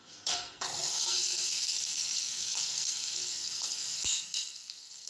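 Sliced onions tipped into hot oil in an aluminium cooking pot: a sudden sizzle as they land about half a second in, then steady frying. About four seconds in come two sharp knocks against the pot, and the sizzle is quieter near the end.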